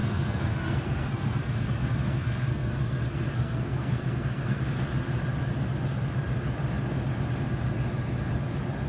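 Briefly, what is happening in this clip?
Freight cars rolling past on the rails.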